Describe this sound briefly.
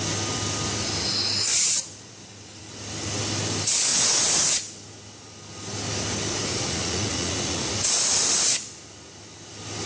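Handmade brass two-cylinder reciprocating model engine run on compressed air: the air starts and stops a few times with short loud blasts of hiss.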